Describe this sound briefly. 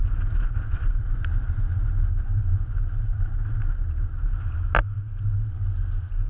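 Wind rumbling on the camera microphone and water rushing along the hulls of a Hobie Tandem Island sailing trimaran under sail.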